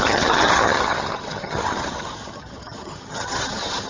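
Thin plastic shrink-wrap from a beer multipack crinkling as it is crumpled and stuffed into a rubbish sack, loudest in the first second or so, then fading, with a little more rustling near the end.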